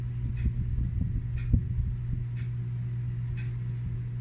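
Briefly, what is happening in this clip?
A marker writing on a whiteboard over a steady low hum, with small irregular knocks.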